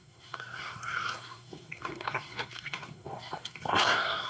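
A person chewing mandarin segments close to the microphone: faint, irregular small mouth clicks and smacks, with a brief louder mouth noise about four seconds in.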